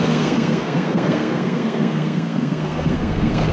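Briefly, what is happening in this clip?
Small surf waves washing onto a sandy beach, with wind rumbling on the microphone.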